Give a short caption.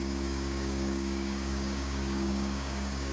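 Random orbital sander running steadily with a whine and a hiss, sanding body filler off a car's door edge down to the steel.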